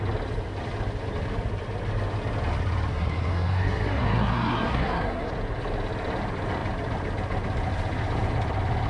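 Motorcycle engine running as the bike rides over a rough, stony dirt track. It is heard through a handlebar-mounted GoPro as a steady, heavy low rumble under a dense noise of wind and road.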